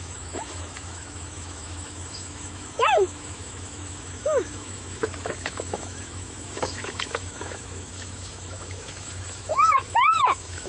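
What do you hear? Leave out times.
Chickens calling with short, high, rising-and-falling calls.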